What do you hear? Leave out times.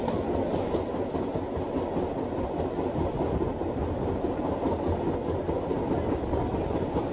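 Train running along the track: a steady rumble with the clickety-clack of the wheels over the rails.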